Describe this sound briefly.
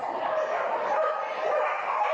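Many dogs barking and yipping over one another in a continuous din.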